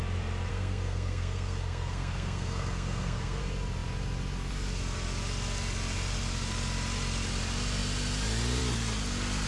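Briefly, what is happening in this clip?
Can-Am Maverick R side-by-side's engine running steadily at low revs as it drives down the trail.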